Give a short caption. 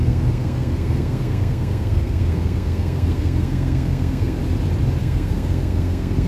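Motorboat engine running steadily under way, a low even drone heard from on board, with a steady rush of wind and water.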